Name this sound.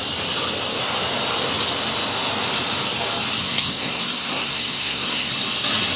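shower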